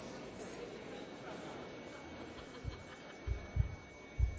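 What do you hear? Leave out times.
Film sound-design effect: a steady, high-pitched ringing tone.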